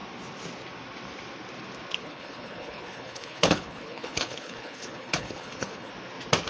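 Plastic VHS tape cases being handled, knocking and clacking as a tape is pulled out from among others. A few sharp clacks, the loudest a little under three and a half seconds in, then a quick run of clicks near the end.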